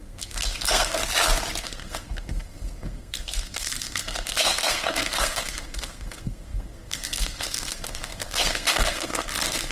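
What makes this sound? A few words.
card pack wrapper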